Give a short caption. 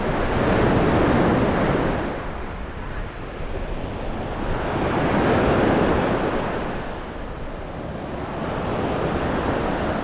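Small sea waves breaking and washing up a sandy beach.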